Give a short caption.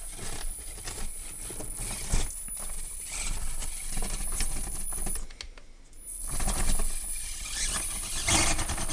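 Axial AX24 micro RC crawler climbing stepped rock: a thin, high electric-motor whine that comes and goes in several stretches with the throttle, over clattering and scraping of tyres and chassis on the rock.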